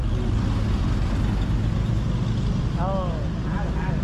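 A car engine running with a loud, steady low rumble, and a brief voice about three seconds in.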